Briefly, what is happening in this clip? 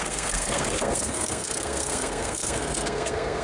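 Fingers rubbing a sheet of gold leaf onto a helmet shell.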